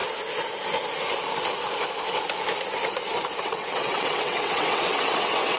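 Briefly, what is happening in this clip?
Gauge 1 live-steam model locomotives running on a garden track, with steam hissing steadily.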